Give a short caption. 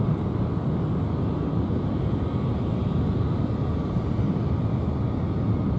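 Airbus A320 jet engines at taxi idle: a steady low rumble with a thin, even whine held over it.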